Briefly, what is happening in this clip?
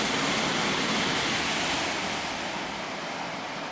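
Nozomi Shinkansen bullet train passing through the station at speed without stopping.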